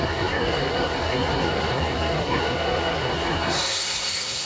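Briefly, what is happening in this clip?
Long freight train's wagons rolling past, steel wheels squealing against the rails over a steady rumble, with several high squeal tones held throughout.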